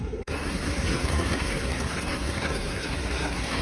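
Sea surf washing over a rocky shore: a steady rush of water noise with a deep rumble underneath, starting abruptly about half a second in.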